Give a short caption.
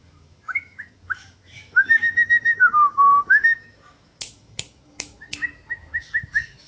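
Straw-headed bulbul singing.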